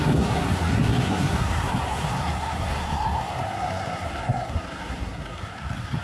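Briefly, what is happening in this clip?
Kubota L50 turbo-diesel tractor engine running under load while pushing and levelling sand with a front blade.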